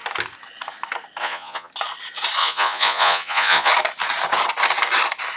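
Scissors snipping through a large sheet of thin diamond-painting cover paper, with the paper rustling and crinkling as it is moved.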